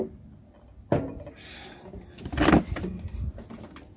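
Handling noises: knocks and scrapes as a glass drink jar is set down and an acoustic guitar is shifted back onto the lap. The loudest is a rough scrape about two and a half seconds in, and the strings give a faint, brief ring when bumped.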